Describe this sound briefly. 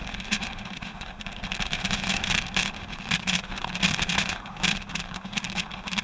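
Mountain bike riding over a rocky, stony trail, heard through a handlebar-mounted action camera: a steady rumble and rush of tyres and wind, broken by frequent sharp rattles and knocks from stones hitting the tyres and the bike and camera mount shaking.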